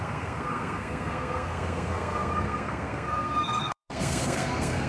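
Diesel bus engines running at a coach terminal: a steady low hum with a faint high whine over it. The sound cuts out for an instant about three and a half seconds in, then the same engine noise carries on.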